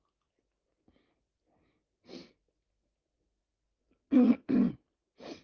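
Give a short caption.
Close-miked chewing of an omelette with bell pepper, with faint mouth sounds and small clicks of a fork on the plate.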